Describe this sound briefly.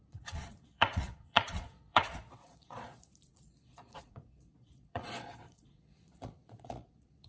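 Chef's knife chopping raw lobster tail meat on a plastic cutting board.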